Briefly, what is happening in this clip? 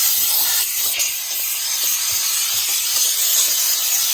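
Handheld steam cleaner jetting steam through a brush nozzle.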